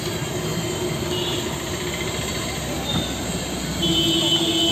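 Bara (lentil fritters) deep-frying in a large kadai of hot oil, a steady sizzle under street traffic noise. About three and a half seconds in, a louder steady tone starts and holds.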